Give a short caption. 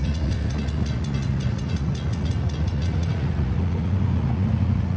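Railroad grade-crossing bell ringing with quick, evenly spaced strikes over a steady low engine drone.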